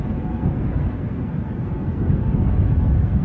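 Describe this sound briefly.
Airbus AS365 Dauphin twin-turbine helicopter taxiing on the ground with its rotors turning: a dense low rotor rumble under several steady whining tones.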